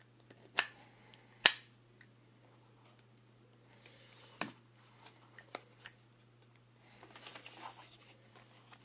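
Brass Zippo Armor lighter handled over its box: a run of small metal clicks, then one loud clack with a short metallic ring about one and a half seconds in, as the hinged lid snaps shut. Further clicks follow as it is set into the foam insert, then foam and cardboard rustle near the end.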